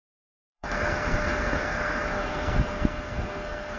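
Silent at first, then, from inside a diesel railcar standing at a station, a steady hum of the idling engine and air conditioning with one constant tone. A few dull knocks come through it.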